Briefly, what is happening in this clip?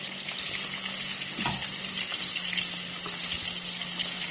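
Fish frying in hot oil in a pan: a steady sizzle.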